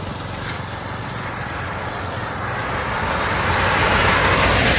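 A vehicle passing on the road: its noise swells to a peak about four and a half seconds in and then starts to fade, over a steady low rumble and a few faint clicks.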